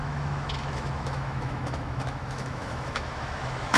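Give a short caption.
Skateboard wheels rolling on concrete, a steady rumble with a low hum.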